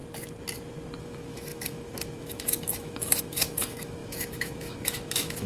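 Small cleaning brush scrubbing hair clippings out of the open head of a three-head rotary electric shaver: a long run of short, irregular bristle strokes against plastic.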